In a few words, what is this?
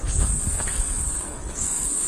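insect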